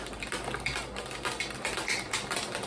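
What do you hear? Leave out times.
Plastic shaker bottle being shaken hard.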